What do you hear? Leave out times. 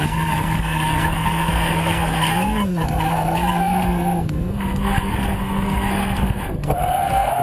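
Toyota Corolla AE86 drifting: its engine is held at high revs.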